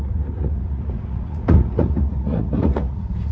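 A rigid floor plate being set down into a vehicle's cargo area: one sharp knock about one and a half seconds in, followed by a few lighter knocks and taps as it is shifted into line with the mounting holes.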